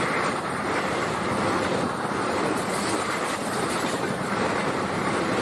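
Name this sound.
train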